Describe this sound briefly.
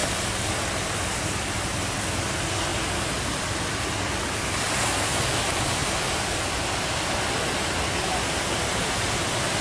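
Ocean surf breaking and washing in, with wind buffeting the microphone.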